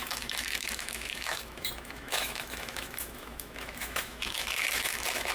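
Clear plastic bag crinkling and rustling in the hands as small pieces are taken out of it, with scattered light clicks; the rustling is busiest near the end.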